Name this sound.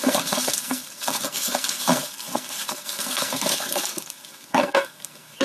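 plastic wrap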